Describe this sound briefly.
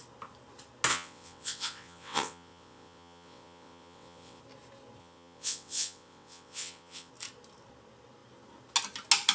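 A kitchen knife chopping broccoli on a plastic cutting board: irregular sharp knocks of the blade hitting the board.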